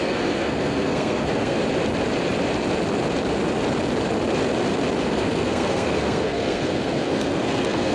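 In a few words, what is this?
wind noise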